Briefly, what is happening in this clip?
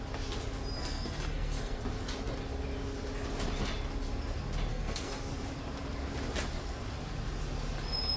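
Engine and interior noise of a double-decker bus heard from a passenger seat as it drives through town.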